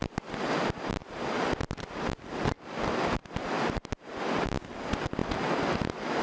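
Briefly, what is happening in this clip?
Single-engine propeller plane's engine at full power on the takeoff roll, heard from inside the cockpit as a loud, harsh crackling noise full of brief dropouts.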